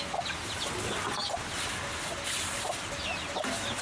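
Chickens clucking now and then, with a few sharp clicks, the loudest about a second in and again near the end.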